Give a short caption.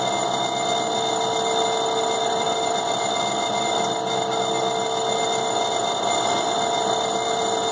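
Tote mixer running at a constant speed while it stirs thick orange juice concentrate: an even mechanical hum with a steady whine that holds one pitch throughout.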